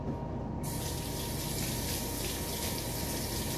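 A bathroom tap turned on about a second in, water then running steadily into the sink.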